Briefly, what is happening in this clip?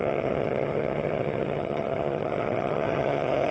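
Aprilia SportCity scooter's engine idling steadily while stopped.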